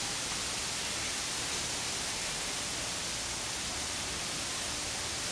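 A steady, even hiss of background noise with no distinct sounds in it; the muntjac makes no bark.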